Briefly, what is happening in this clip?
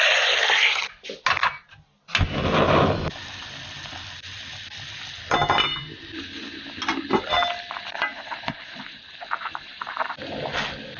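Kitchen cooking sounds cut one after another.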